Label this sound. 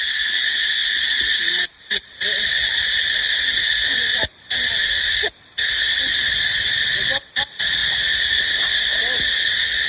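insects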